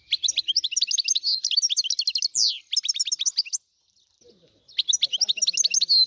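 European goldfinch singing: two runs of rapid, high, chattering notes, each about three seconds long and each ending in a quick downward sweep, separated by a pause of about a second.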